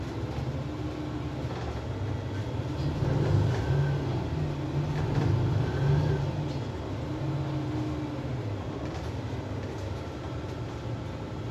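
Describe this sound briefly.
Cabin noise of an Iveco Urbanway 12 CNG city bus under way: a steady low engine and drivetrain hum with road noise.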